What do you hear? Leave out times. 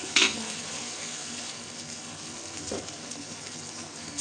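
Chopped tomatoes, onions and green chillies sizzling in oil in a metal kadhai while a spatula stirs and scrapes them, with a few light knocks of the spatula on the pan.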